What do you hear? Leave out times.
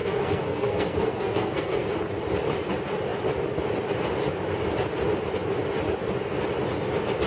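Interior running noise of a Kawasaki R142A subway car travelling along the track: a steady rumble of wheels on rail, with clicks as the wheels pass over the joints.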